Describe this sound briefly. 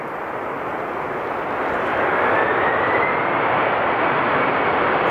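Airbus A380's jet engines during the landing roll.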